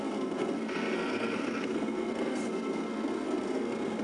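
Steady cockpit noise of an airliner in flight on approach: a constant rush of airflow and engine hum, with a short higher-pitched buzz about a second in.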